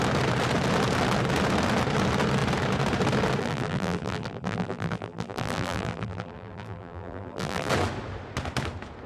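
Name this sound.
fireworks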